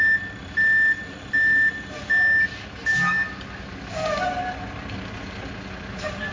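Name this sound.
reversing alarm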